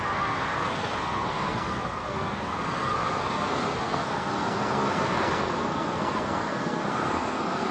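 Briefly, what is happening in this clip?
Steady road traffic noise of cars and buses on a busy road, with several vehicles swelling louder as they pass close by.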